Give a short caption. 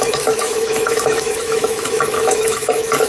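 Bathroom tap running a thin stream into a sink, a steady trickle with a low tone in it. Small irregular splashes come as a cat paws at the falling water.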